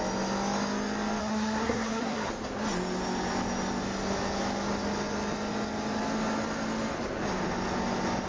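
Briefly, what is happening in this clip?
Classic racing car's engine at race pace, heard from inside the cockpit. Its note climbs under acceleration and drops back several times at gear changes and lifts through the corners.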